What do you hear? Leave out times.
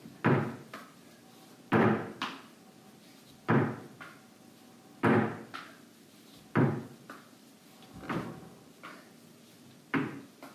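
A small ball thrown against a wall over and over.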